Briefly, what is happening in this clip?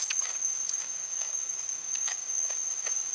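A steady high-pitched insect drone in the forest.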